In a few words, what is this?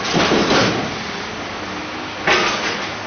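goat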